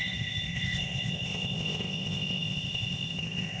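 Audio rendition of the 1977 Wow! radio signal played back: a deep rumbling, rattling noise with steady high-pitched squeaking whistle tones above it. One of the tones stops about a second in.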